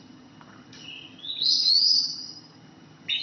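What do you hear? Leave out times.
Congo African grey parrot whistling.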